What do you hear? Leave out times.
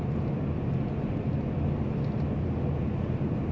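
Bus cabin noise at highway speed.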